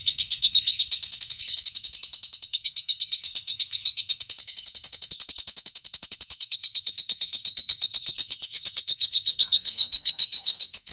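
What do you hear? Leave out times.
Lovebird chattering in a long, unbroken run of rapid, high-pitched notes: the 'ngekek panjang' call.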